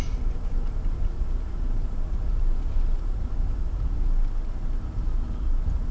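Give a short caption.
Steady low rumble of a car driving on the road, heard from close by.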